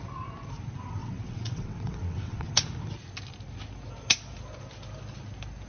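Scissors snipping through leafy stems: two sharp snips about a second and a half apart, with a few fainter clicks around them.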